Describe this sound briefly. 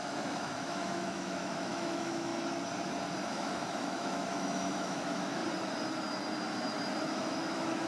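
Lodal automated side-loader garbage truck idling with its hydraulics running.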